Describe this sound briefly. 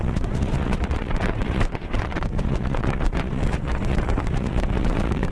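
Wind buffeting the camera microphone: a loud, steady low rumble with many short crackles.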